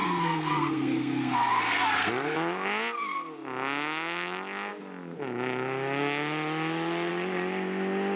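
Renault Clio Sport rally car's four-cylinder engine. Its revs fall as the car brakes into a turn with the tyres squealing. Then it revs up sharply, shifting up twice with quick drops in pitch, and pulls hard away, easing off near the end.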